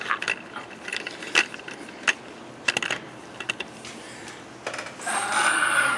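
Handling noise from a handheld camera being moved about: scattered clicks and knocks, then a louder scraping rustle for about a second near the end.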